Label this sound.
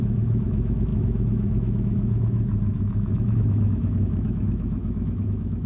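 motorcycle engine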